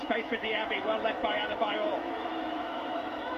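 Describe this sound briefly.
Televised football match: steady stadium crowd noise with a commentator's voice coming and going.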